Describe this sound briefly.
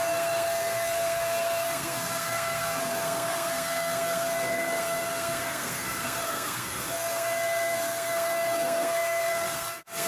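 Wagner paint sprayer's turbine running steadily with a constant high whine over a hiss while paint is sprayed.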